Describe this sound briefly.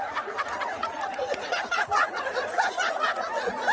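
Crowd of men chattering and laughing, many voices overlapping in a steady babble.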